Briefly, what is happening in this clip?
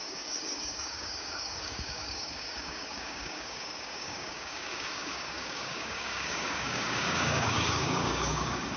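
Insects chirring steadily. A passing vehicle swells and fades over the chirring.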